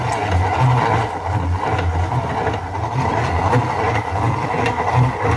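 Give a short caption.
Hand-cranked metal corn mill grinding soaked nixtamal corn into masa: a steady gritty grinding with an uneven low pulsing as the crank turns.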